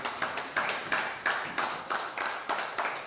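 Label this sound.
applause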